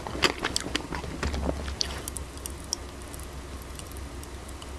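Close-mic chewing of Baskin-Robbins Shooting Star ice cream, with faint scattered crackles of popping candy, denser in the first two seconds and sparse after. The candy has partly lost its fizz, so it pops only a little.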